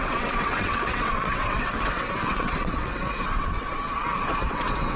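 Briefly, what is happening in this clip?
Electric mountain bike rolling over a dirt forest trail: a steady rumble of tyres and wind with scattered rattles and clicks.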